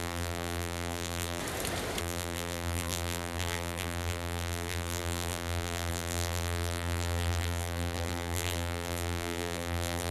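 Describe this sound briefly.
Heavy rain pouring steadily on a town street, with close drops ticking sharply on nearby surfaces.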